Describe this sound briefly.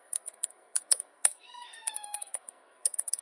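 Typing on a computer keyboard: quick bursts of key clicks broken by short pauses.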